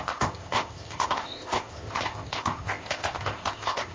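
A rapid, irregular clatter of sharp knocks, several a second, over a low steady hum.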